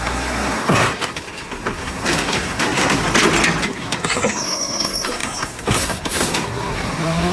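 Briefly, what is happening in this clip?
Mack LE garbage truck's Amrep side-loader arm lifting and dumping a cart, with repeated loud bangs and rattles as the cart is shaken out over the hopper. The truck's diesel engine revs up and down to drive the arm's hydraulics.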